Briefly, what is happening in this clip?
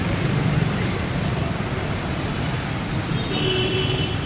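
Steady street traffic noise.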